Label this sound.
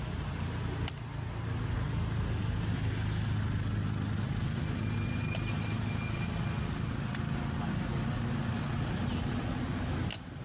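vehicle engine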